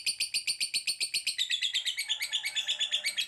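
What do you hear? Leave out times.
Masked lovebird giving a long 'ngekek' chatter.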